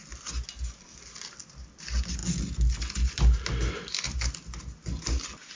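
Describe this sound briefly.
Masking tape being peeled off the roll and wrapped by hand around a rod on a rotisserie spindle.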